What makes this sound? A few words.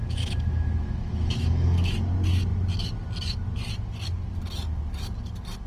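pipe scraping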